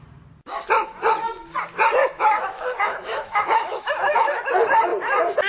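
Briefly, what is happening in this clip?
Dog yapping and yipping.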